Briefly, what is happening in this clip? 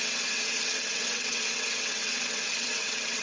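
Milling machine with an end mill cutting a stainless steel plate: a steady machining noise with the spindle's hum.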